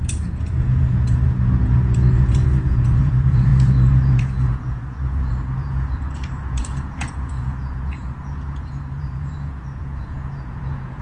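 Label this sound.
climbing gear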